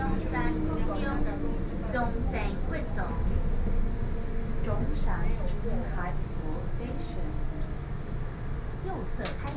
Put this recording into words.
from Zhongxiao Fuxing station to Songshan Airport station, Sony PCM D50 + Soundman OKM II